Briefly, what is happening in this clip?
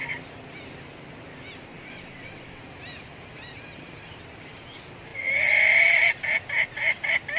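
Red junglefowl rooster calling.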